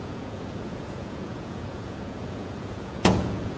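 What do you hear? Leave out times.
Squash ball being struck and hitting the walls of a glass-walled court: a few separate sharp knocks with a short echo.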